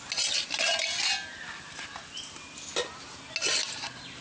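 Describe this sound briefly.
Flat steel spatula scraping and clanking against a black wok and a plate while fried green banana is scooped out and served.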